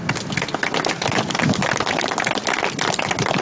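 Audience applauding: dense, irregular clapping that starts a fraction of a second in.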